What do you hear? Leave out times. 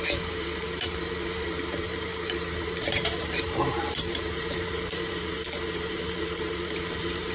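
Steel scraper spatula working under a freshly printed PLA whistle on a 3D printer's bed to pry it loose: a few sharp, scattered clicks and taps of metal on the bed and the print, over a steady low hum.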